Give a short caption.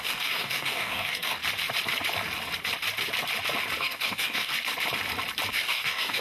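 Water falling from a spout onto a small wooden water wheel and splashing into a pond, a steady splashing and trickling.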